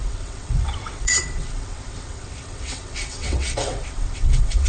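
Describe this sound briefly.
Small clinks and taps of a paintbrush against glass or ceramic painting ware.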